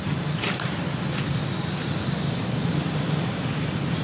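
Coconut husk being torn and bitten by a macaque: a few short, sharp cracks of snapping fibres about a second in. Under them is a steady low hum and a faint steady high tone.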